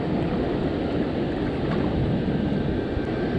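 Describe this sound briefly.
Steady rushing of water pouring through a dam spillway and churning in the river below it.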